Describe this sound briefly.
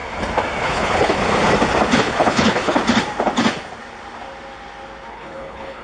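Passenger multiple-unit train passing at speed.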